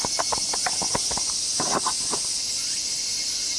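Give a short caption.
Clicks and rattles of a small 3D-printed plastic crossbow being handled and loaded with a bolt, over a steady hiss.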